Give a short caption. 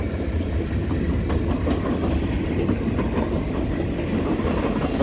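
Freight train of gondola and hopper cars rolling past.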